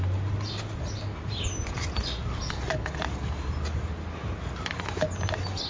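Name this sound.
bird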